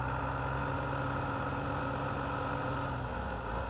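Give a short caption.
Belarus 510 tractor's diesel engine running steadily while its hydraulics tip the loaded trolley bed to dump the soil.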